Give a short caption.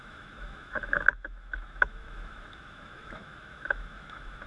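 Steady, muffled rushing of river rapids and a waterfall heard through a waterproof camera housing, with scattered sharp ticks and knocks of water against the housing or raft.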